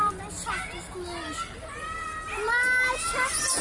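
A young child's high-pitched wordless calls and babble, rising and falling in pitch, loudest about three seconds in.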